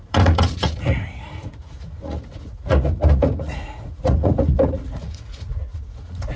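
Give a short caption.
Irregular metal clunks, knocks and scraping from hand work on the brake pedal and master cylinder linkage under a Morris Minor van's dashboard, as the old parts are worked loose.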